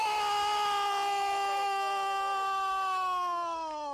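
A football commentator's drawn-out goal call: one long shout held at full voice on a single vowel, its pitch sinking slowly toward the end.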